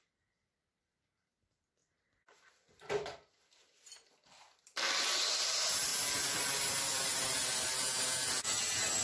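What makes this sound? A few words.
angle grinder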